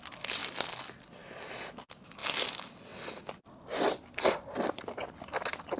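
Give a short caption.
Close-miked eating sounds.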